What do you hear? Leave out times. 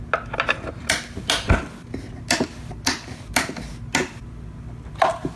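A series of about a dozen sharp, unevenly spaced clicks from small toggle switches being flipped by hand on a switch-operated LCD control box.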